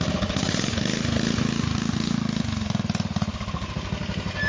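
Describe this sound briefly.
Vintage trials motorcycle engines running at low revs, the throttle blipped so the revs rise and fall in short surges as the bikes crawl over rough ground.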